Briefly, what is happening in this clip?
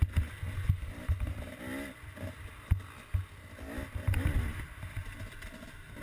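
KTM 250 two-stroke motocross bike's engine, heard from the rider's helmet camera, revving up and falling back again and again as the throttle is worked around the track, with frequent low thuds underneath.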